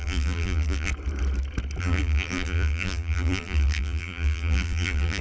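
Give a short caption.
Mountain bike riding fast down a rocky trail, heard from a handlebar-mounted camera: wind rumbling on the microphone, with constant rattling and knocking as the bike and its knobby tyres bounce over loose stones.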